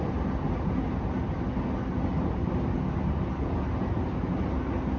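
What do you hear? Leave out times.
Steady low rumble and hum of a commuter train heard from inside the car, with a few steady low tones running through it.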